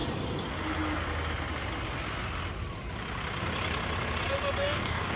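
Heavy-duty wrecker's diesel engine running steadily as it tows a semi tractor slowly across the lot.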